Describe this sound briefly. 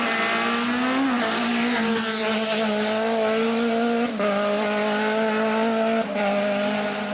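Hill-climb race car engines at full throttle, several cars in turn. The engine note climbs repeatedly through the gears and drops on lift-off and downshifts for the bends.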